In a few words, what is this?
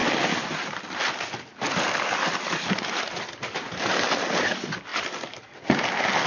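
packing paper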